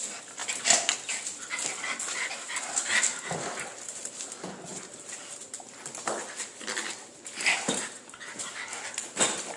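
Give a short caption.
A golden retriever and a small black dog play-fighting, growling and snarling with short yips in irregular bursts.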